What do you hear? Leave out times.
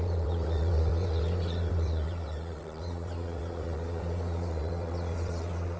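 The engine of farm machinery running steadily out of sight, a low drone that swells and eases in loudness, with many birds chirping over it.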